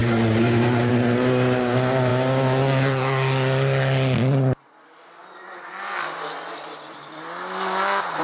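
Abarth 124 Rally's turbocharged four-cylinder engine at high revs close by, its pitch climbing slowly. It cuts off suddenly a little past halfway; then the car is heard further off, growing louder as it approaches, with the engine pitch rising and dipping through gear changes.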